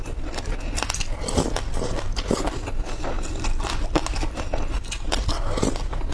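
A metal spoon scraping and scooping through a glass dish of dry sesame seeds, a loud dense crackle of many small seed clicks, mixed with the crunch of sesame seeds being chewed.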